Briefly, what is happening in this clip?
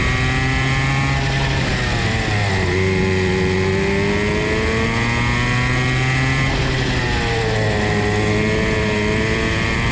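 Comer C50 50 cc two-stroke kart engine running at high revs, heard up close from the kart itself.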